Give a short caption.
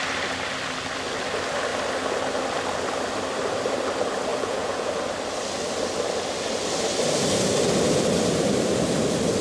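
Surf washing up a pebble beach, the water drawing back over the stones so they tumble and rattle.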